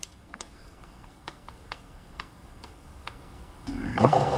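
Screwdriver backing a small screw out of a small plastic fan's motor housing: light ticks about twice a second as the screw turns, then a louder clatter near the end as the parts are handled.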